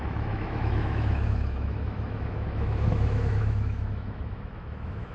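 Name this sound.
passing vehicles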